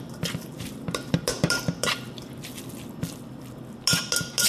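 Wooden spoon knocking and scraping against a stainless steel mixing bowl while tossing dressed glass noodles, the knocks bunched about a second in and again near the end, some with a brief metallic ring from the bowl.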